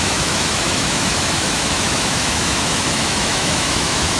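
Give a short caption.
Shifen Waterfall, a wide curtain of water pouring over a rock ledge into its plunge pool, giving a steady, unbroken rush of falling water.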